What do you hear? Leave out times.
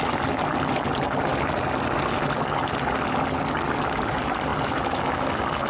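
A pot of green beans, potatoes and ham hock in broth bubbling at a steady boil, with small pops of bubbles breaking at the surface.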